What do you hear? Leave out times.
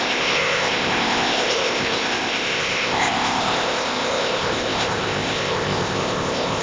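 750 superbike race motorcycle's engine at racing speed, its pitch climbing in steps through upshifts on the straights and dropping sharply several times as the bike brakes and downshifts for corners.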